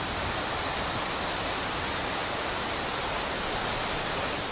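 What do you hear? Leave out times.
Steady wind rushing through woodland trees and grass, with low gusts.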